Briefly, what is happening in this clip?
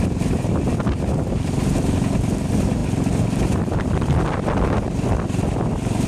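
A motorbike ride: steady wind rushing over the microphone, with the bike's running and road noise as a continuous low rumble underneath.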